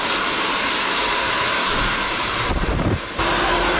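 Handheld hair dryer blowing steadily, styling damp curly hair. About three seconds in it falters briefly with a low rumble, then comes back steady with a faint hum.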